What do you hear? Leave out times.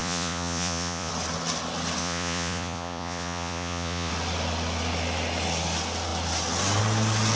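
Makita 36V (18V X2) brushless cordless lawn mower running with a steady motor-and-blade whine.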